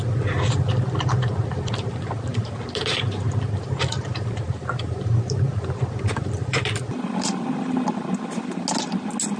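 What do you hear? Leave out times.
Close-up eating sounds of mala tteokbokki with glass noodles: soft wet chewing with many small, scattered clicks and smacks.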